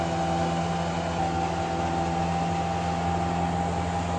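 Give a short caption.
Wood chipper's engine running at a steady speed.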